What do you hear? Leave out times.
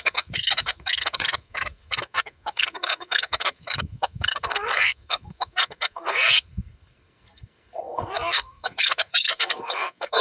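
Chukar partridge calling on and on, a rapid run of short repeated chuck notes.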